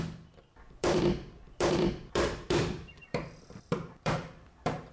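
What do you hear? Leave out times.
Plastic mechanical keyboard switches snapping into a metal keyboard plate one after another: a string of sharp clicks and knocks, often several in quick succession.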